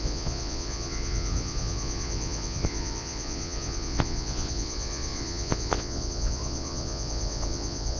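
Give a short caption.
Steady high-pitched insect trill, like crickets, in the background. A few faint clicks.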